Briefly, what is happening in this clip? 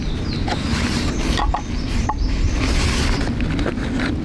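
Paper coffee filter crinkling and rustling as hands fold it and seat it in a wire dripper, with scattered small clicks, over repeated high chirping in the background.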